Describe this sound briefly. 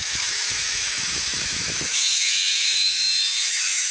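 Angle grinder with an abrasive cut-off disc cutting through square steel profile pipe.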